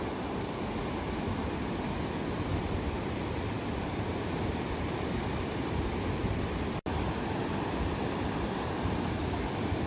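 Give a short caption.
Steady loud rush of a fast glacial meltwater river, heard from a swing bridge above it and mixed with wind buffeting the microphone.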